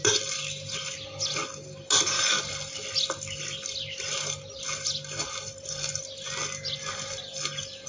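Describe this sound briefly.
Metal spoon stirring and scraping a stale brioche and apple mixture in a ceramic bowl, clinking sharply against the bowl several times. Before the stirring, birds chirp in quick repeated calls.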